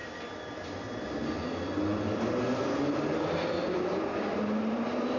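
Glasgow Subway train pulling out of an underground station: its motors whine and rise slowly in pitch as it accelerates, over the rumble of the wheels on the rails. The sound grows louder about a second in.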